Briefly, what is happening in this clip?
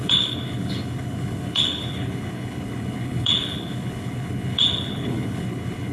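Button presses on the keypad of a Greenlee 01711 Deluxe Pendant, the controller for an 855 electric conduit bender.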